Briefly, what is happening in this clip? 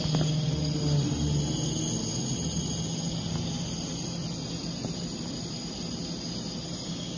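Steady hiss of a 50-watt CO2 laser cutter's air assist over a steady low machine hum from the laser's fan and cooling gear.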